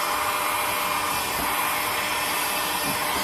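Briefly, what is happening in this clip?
Handheld electric heat gun blowing a steady stream of hot air, a continuous whooshing hiss.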